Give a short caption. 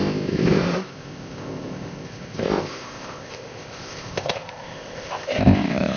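Trials motorcycle engine revving up and down in repeated quick blips of the throttle.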